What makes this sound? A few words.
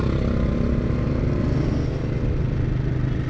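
motorcycle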